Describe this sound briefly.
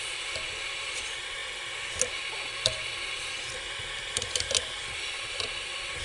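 A steady hiss throughout.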